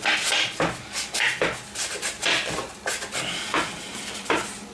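Paper edges being swiped against a Distress ink pad to ink them: a run of short brushing strokes, quick and close together at first, then slower and more spaced out toward the end.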